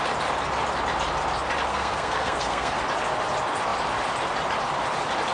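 Steady hiss of rain with faint, scattered tiny drop ticks.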